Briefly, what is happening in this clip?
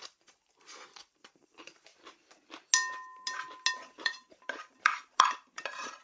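Close-up chewing and crunching of a mouthful.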